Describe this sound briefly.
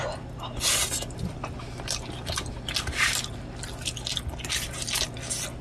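Eating sounds: chewing a mouthful of rice and saucy topping, with frequent short wet clicks and smacks and a few longer soft noisy sounds.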